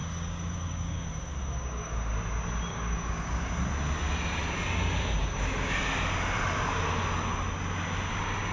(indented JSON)
{
  "title": "Utena, Lithuania, at the street(air conditioner)",
  "date": "2021-04-29 18:30:00",
  "description": "standing at the street under some strange sound emitting air conditioner. recorded with sennheiser ambeo headset",
  "latitude": "55.51",
  "longitude": "25.61",
  "altitude": "112",
  "timezone": "Europe/Vilnius"
}